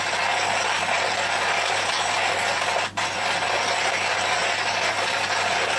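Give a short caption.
Rhinowares hand coffee grinder cranked at a steady, even speed, its ceramic burrs crunching coffee beans at the finest grind setting. A continuous gritty crunch with a few brief breaks in the turning.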